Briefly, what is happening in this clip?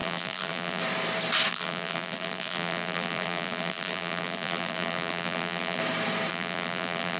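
Steady hum of a running kitchen appliance with a constant whine.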